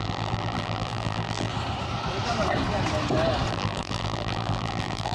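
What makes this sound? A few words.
bricks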